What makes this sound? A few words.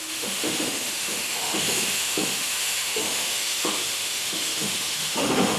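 frying food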